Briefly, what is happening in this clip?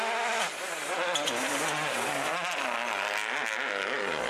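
Rally car engines at full throttle, the revs swinging sharply up and down through gear changes and corners.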